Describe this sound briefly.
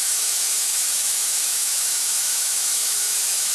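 Harbor Freight HVLP turbine paint sprayer running steadily while paint is sprayed: a loud, even rush of air from the spray gun, with a faint steady whine from the turbine.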